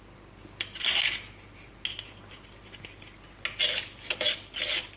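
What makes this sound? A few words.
sink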